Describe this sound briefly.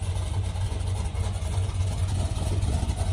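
Built small-block Ford V8 in a 1975 Ford F100 idling steadily, a loud, deep engine sound with no revving.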